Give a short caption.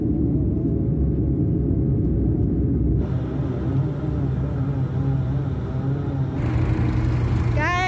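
Steady low rumble of an airliner's engines and airflow heard from inside the cabin during descent and landing.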